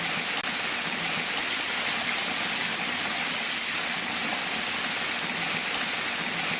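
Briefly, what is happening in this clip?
Water falling and splashing down in a steady, even rush that does not change.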